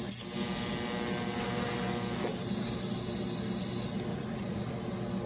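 TIG welding autogenous tack welds on stainless steel: a steady electrical hum and hiss, with a sharp click about a third of a second in and a brief crackle near the end.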